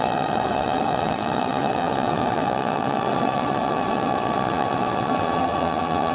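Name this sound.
model locomotive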